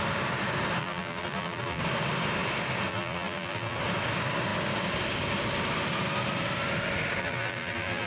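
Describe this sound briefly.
Twin General Electric TF34 turbofan engines of an A-10 Thunderbolt II running at taxi power, a steady jet whine and rush.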